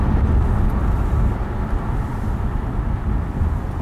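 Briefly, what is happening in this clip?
Steady road noise of a moving car.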